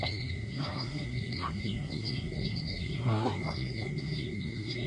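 Rapid high chirping calls of small animals, about four a second, over a steady high-pitched tone.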